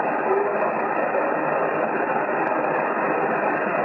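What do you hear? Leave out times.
Steady hiss and static of an empty CB channel from a Yaesu radio speaker, the receiver open with no station coming through clearly.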